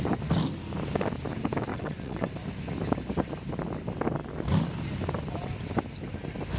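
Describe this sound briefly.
Shelby 427 Cobra's side-oiler V8 running at low parade speed, its exhaust popping unevenly. A few short hisses cut in over it.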